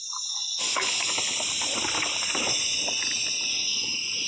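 Hands rubbing salt and seasoning into a whole carp in a metal tray: soft wet squishing with small scattered ticks, starting about a second in with a sharp click. A steady high insect drone runs underneath.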